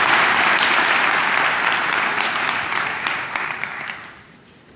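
Large audience applauding, the clapping thinning out and dying away about four seconds in.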